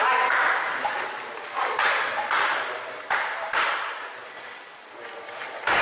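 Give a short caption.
Table tennis ball clicking off bats and the table.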